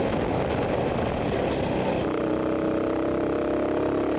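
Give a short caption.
Racing kart engine under hard throttle, heard from the kart itself.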